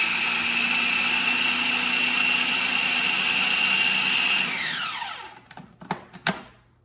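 Food processor motor running with a steady high whine as it beats eggs for a quiche filling. About five seconds in it is switched off and winds down with a falling pitch. A few sharp clicks and knocks follow.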